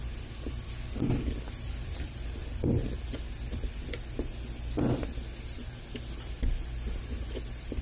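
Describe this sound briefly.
Screwdriver tip clicking and scraping against the metal spider clip that retains a fan motor's shaft bushing.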